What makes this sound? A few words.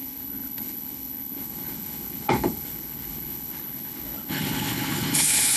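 spray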